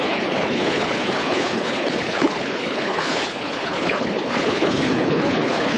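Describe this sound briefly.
Ocean surf breaking and washing steadily onto a sandy beach, with wind on the microphone.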